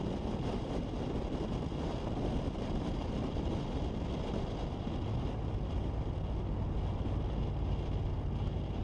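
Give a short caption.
Steady rush of wind and road noise from a Toyota Tundra pickup driving, with the wind blowing across a roof-mounted microphone.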